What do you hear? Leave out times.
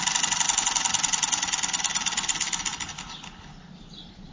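3D-printed pulse motor with an IGBT-switched commutator running with a fast buzzing pulse.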